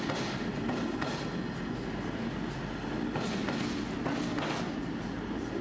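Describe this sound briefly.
Loaded open box wagons of a freight train rolling past, a steady rumble broken by irregular clicks and clunks as the wheels pass over rail joints.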